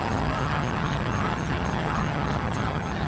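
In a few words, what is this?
insect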